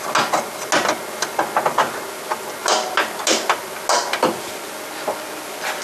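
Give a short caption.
Irregular clicks, taps and small knocks of hands fixing network cables and fittings into place inside a structured media enclosure.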